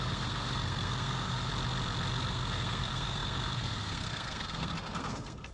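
Diesel engine of a farm machine idling steadily, heard up close at the engine bay, with a constant low hum. Near the end the sound drops sharply to a much lower level.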